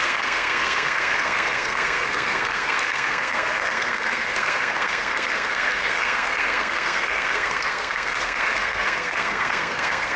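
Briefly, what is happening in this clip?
Audience applauding steadily: a dense, even clatter of many hands clapping at once.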